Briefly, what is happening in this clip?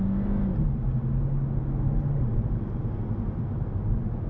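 VW Golf 7 1.5 TSI Evo's turbocharged four-cylinder petrol engine, heard inside the cabin, pulling away through the gears.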